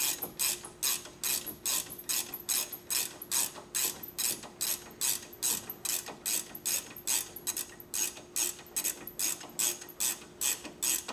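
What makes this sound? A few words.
ratchet wrench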